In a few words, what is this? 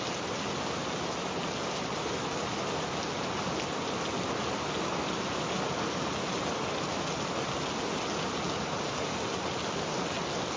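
hiss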